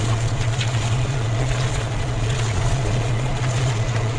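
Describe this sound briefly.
Small electric motor of a miniature home-built concrete mixer running steadily with a strong low hum, its drum turning and the mix inside rattling with scattered clicks.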